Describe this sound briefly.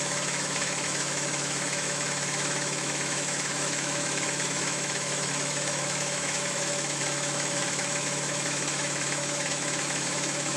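US Vacuum RP-150K single-stage rotary piston vacuum pump and its electric drive motor running steadily, an even mechanical hum with no change in speed.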